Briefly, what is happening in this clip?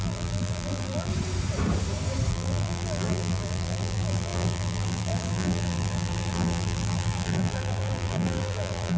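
JNR Class C11 steam tank locomotive (C11 325) pulling away with a train.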